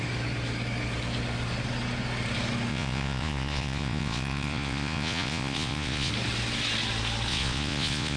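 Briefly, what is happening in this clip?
An engine running steadily and loudly.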